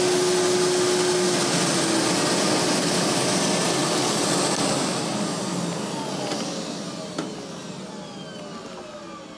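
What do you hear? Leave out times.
Kenmore canister vacuum with its electric power nozzle running on carpet, a steady motor whine that wavers slightly in pitch.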